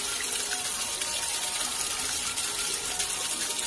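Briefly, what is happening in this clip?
A jet of water gushing and splashing into churning water: a steady rushing that does not let up.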